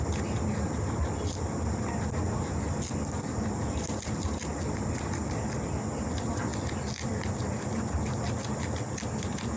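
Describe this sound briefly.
Guinea pig chewing lettuce: an irregular run of small crisp crunching clicks over a steady background hiss.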